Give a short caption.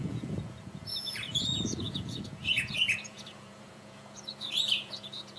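Brown thrasher singing.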